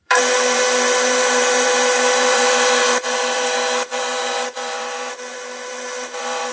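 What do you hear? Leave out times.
Boxford metal lathe running with a parting tool cutting into a spinning aluminium piston casting to part it off: a steady whine over a rough cutting hiss.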